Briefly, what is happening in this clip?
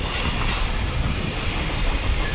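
Long freight container train passing at speed: a steady rumble with the wheels clattering over the rail joints.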